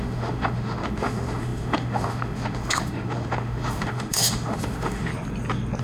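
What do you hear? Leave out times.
Close-up eating sounds: chewing and biting, with scattered small clicks and smacks and a couple of louder ones, over a steady low hum.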